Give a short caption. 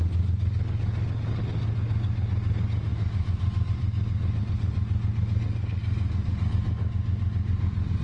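Freight train of tank cars rolling past at speed, steel wheels on rail: a steady low rumble with a fast, even clatter.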